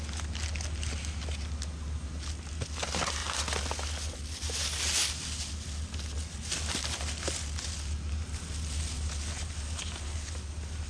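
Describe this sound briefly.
Steady low engine drone from parking-lot cleaning equipment.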